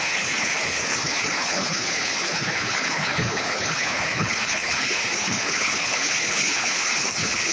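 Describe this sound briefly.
Swollen, muddy river in flood rushing steadily past, a continuous loud wash of fast water.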